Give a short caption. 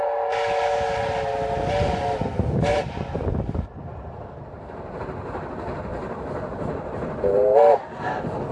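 Ja-class steam locomotive Ja 1250 sounds its whistle.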